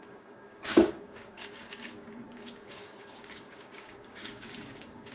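Handling of sunglasses in a fabric drawstring pouch and thin plastic wrap: faint rustling and crinkling as they are pulled out and unwrapped, with one sharp knock about a second in.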